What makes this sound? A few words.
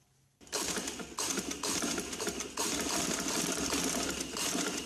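sewing machine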